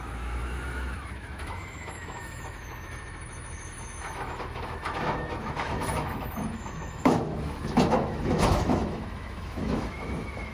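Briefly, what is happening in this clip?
Peterbilt 320 front-loader garbage truck with an Amrep body at work. The engine revs and falls back to drive the hydraulic lift arms, with a whine that rises and falls in pitch.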